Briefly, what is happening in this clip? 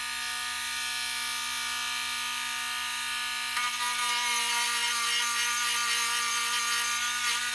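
Dremel rotary tool with a small cutting blade running at a steady whine.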